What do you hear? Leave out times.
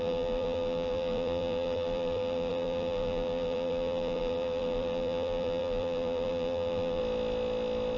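A steady hum made of several constant tones, the strongest a mid-pitched one, with no other sounds over it.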